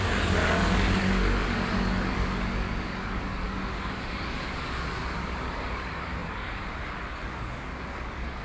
Jilin Rd., Taipei City - Walking on the road
Walking on the road, from Nong'an St. to Minquan E. Rd., A variety of restaurants and shops, Pedestrian, Traffic Sound, Motorcycle sound
Binaural recordings, ( Proposal to turn up the volume )
Zoom H4n+ Soundman OKM II